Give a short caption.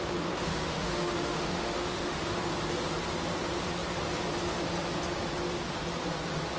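Steady rushing of the churning wake behind the passenger ship KM Tidar, over a low, even hum from the ship's engines.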